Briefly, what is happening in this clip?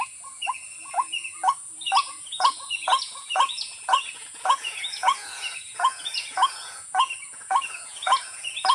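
Watercock calling.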